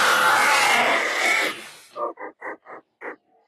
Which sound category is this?
Sound effects > Human sounds and actions